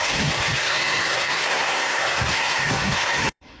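Hand-held hair dryer blowing at close range while a round brush works through the hair: a loud, even rush of air with a faint steady whine in it. It cuts off suddenly about three and a half seconds in.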